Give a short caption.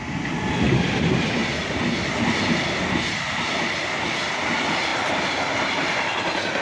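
Long freight train of covered hopper wagons passing close by: a steady rumble and clatter of wheels over the rails, with a high squeal from the wheels.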